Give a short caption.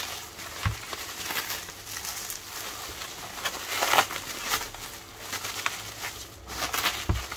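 Plastic stretch film and bubble wrap crinkling and rustling in irregular bursts as the wrapping is pulled and peeled off a parcel by hand.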